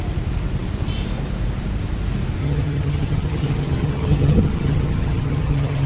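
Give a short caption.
Road traffic moving off over a railway level crossing: many motorcycles passing.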